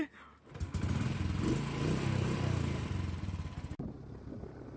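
A Royal Enfield motorcycle's single-cylinder engine comes in about a second in and runs loudly with an even beat. After a sudden cut near the end, it is heard more quietly while the bike is ridden along.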